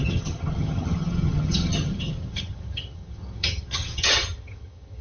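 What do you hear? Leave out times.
Mukbang eating sounds: bites of bread pizza and a spoon clinking and scraping on plates, heard as scattered sharp clicks that come in clusters. A loud thump opens it.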